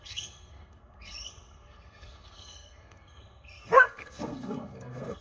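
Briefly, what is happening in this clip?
Kelpie barking: eight sharp single barks, the first four in two quick pairs.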